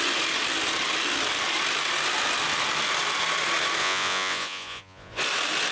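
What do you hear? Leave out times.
An electric jigsaw cuts through a wooden board in three long runs, with short stops between them.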